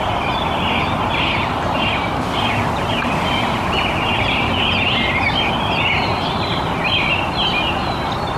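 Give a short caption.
Many birds chirping and singing at once, a constant overlapping stream of short high notes, over a steady background hiss of outdoor noise.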